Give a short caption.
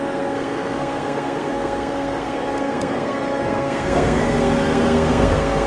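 Mazak CNC lathe running a thread-milling cycle: a steady machine whine made of several fixed tones.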